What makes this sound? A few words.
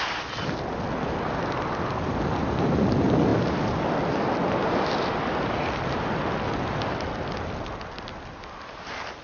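wind noise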